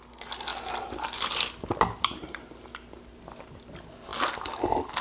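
Close-up mouth sounds of a person crunching and chewing ice cubes from a cup of cola, with a few sharp cracks scattered through.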